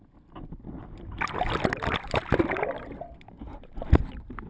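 Underwater water noise from a diver moving with a camera, thick with small clicks. It swells about a second in, fades again, and a single sharp knock comes near the end.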